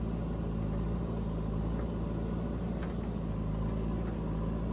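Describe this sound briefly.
JCB backhoe loader's diesel engine running steadily and close by as the backhoe arm digs, a constant low drone with no change in pace.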